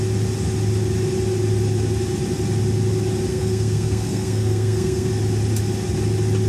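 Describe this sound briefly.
Boeing 767-400ER's turbofan engines heard inside the cabin while taxiing, a steady low drone with a constant higher hum above it.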